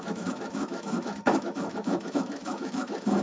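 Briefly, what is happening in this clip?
Double-edged Japanese ryoba saw rip-cutting down a wooden plank clamped in a bench, in quick rhythmic rasping strokes.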